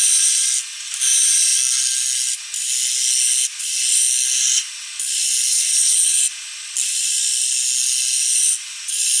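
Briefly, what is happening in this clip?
A wood lathe turning tool cutting across the face of a spinning disc of hard wood.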